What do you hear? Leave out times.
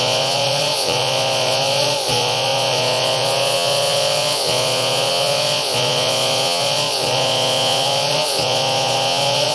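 Two-stroke chainsaw at full throttle ripping a log lengthwise.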